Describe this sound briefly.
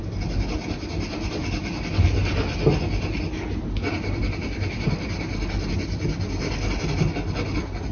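Colored pencil scratching faintly on paper as she layers color over a base coat.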